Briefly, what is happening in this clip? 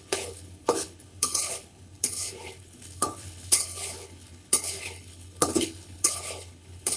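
A metal spatula scraping and knocking around a metal pan as okra and egg are stir-fried, with oil sizzling underneath.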